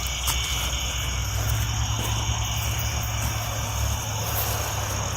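Steady chorus of night insects, several high trills held without a break, over a low rumble on the microphone that swells about one and a half seconds in.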